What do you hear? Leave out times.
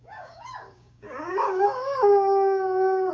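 Greyhound howling.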